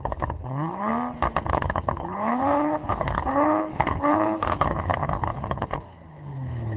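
Car engine revving hard several times, its pitch climbing and dropping again and again, with sharp clicks mixed in. Near the end it winds down in one long falling note and cuts off suddenly.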